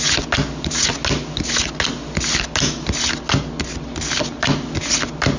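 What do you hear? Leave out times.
Pokémon trading cards being flicked through by hand, one card slid off the stack at a time.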